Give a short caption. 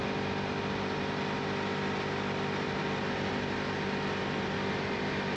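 Ducati Multistrada V2S's V-twin engine running steadily while under way, its pitch holding level, with a constant rush of wind noise.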